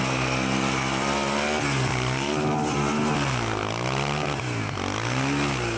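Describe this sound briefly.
Raptor ATV engine being revved up and down repeatedly while riding through snow.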